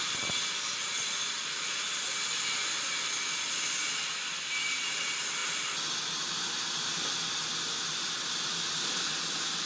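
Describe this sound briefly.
Large vertical band saw in a sawmill running and ripping a log lengthwise.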